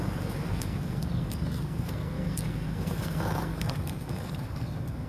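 Crowned hornbills tearing at aloe leaves with their bills: scattered sharp clicks and snaps over a steady low hum, with a few short, falling bird chirps.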